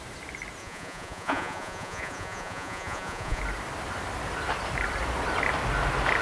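Birds chirping over quiet countryside ambience, with one sharp click a little under one and a half seconds in. From about halfway a low rumble grows steadily louder: a diesel train approaching.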